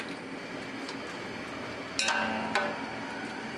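Steel ladle stirring chicken in a large aluminium cooking pot, clanking against the pot three times, with metallic ringing after the knocks, over a steady hiss.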